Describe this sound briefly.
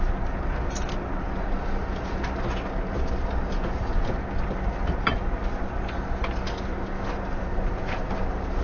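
Fishing boat's engine running steadily with a low rumble and a constant hum, with occasional short knocks and clatters.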